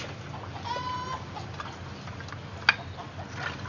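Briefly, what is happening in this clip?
Split firewood logs knocking and clattering as they are picked up from a pile and gathered into an armful.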